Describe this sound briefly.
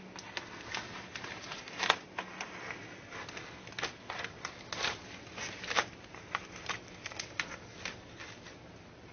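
Vinyl paint stencil being peeled by hand off a painted pinball backbox: faint crinkling and crackling with many scattered sharp ticks.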